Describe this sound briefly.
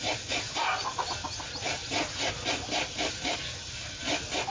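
Coconut flesh being scraped on a serrated coconut grater.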